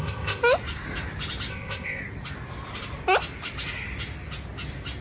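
Alexandrine parakeet giving two short, sharp squawks, each rising steeply in pitch, about half a second in and again about three seconds in.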